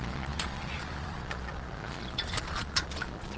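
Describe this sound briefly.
Pickled mustard greens being swished, squeezed and lifted in water in a metal bowl by hand: irregular splashes, drips and small slaps of water, over a steady low rumble.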